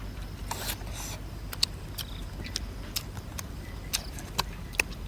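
A dozen or so faint, scattered clicks and smacks of mouth and hands while eating roast duck with the fingers: chewing, lip smacks and picking at the meat.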